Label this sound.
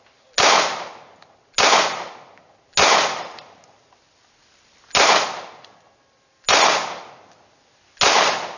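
pistol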